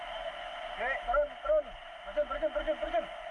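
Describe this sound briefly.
Muffled, indistinct voices over a steady hiss, with low knocks and bumps throughout.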